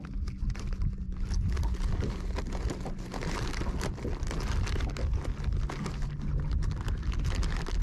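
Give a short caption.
Fishing reel being wound to retrieve a lure: a fast, continuous rattling from the reel's gears, with a low steady hum underneath.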